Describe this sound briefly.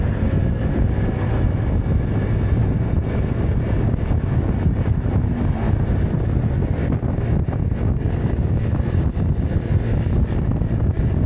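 Honda Forza 125 scooter's single-cylinder four-stroke engine running under way, with heavy wind rush on the microphone.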